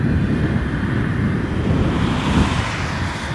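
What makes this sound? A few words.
diesel engine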